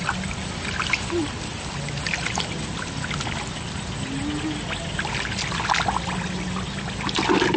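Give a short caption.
Hands splashing and squelching in shallow muddy water while groping for fish, with a few sharper splashes.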